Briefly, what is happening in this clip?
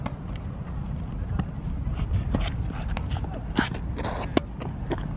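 Tennis ball being served and rallied on an outdoor hard court.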